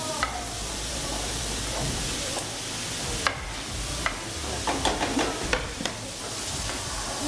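Diced chicken and vegetables sizzling in a frying pan as they are stir-fried, with the spatula clicking and scraping against the pan now and then.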